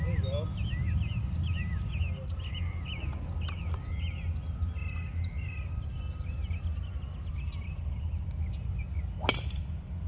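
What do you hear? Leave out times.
Small birds chirping throughout over low wind rumble, with two sharp club-on-ball strikes.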